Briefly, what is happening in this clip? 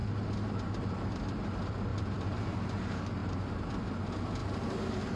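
Vehicle engine running, heard from inside the cab: a steady low hum under a constant rushing noise.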